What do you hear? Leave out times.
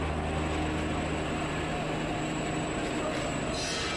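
Wood-plastic composite extruder's large electric drive motor and gearbox running, a loud steady hum under dense machine noise.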